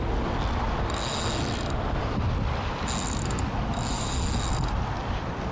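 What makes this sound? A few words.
fishing reel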